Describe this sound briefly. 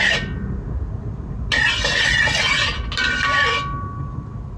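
Metal ladle scraping and clinking against a metal wok in two bursts.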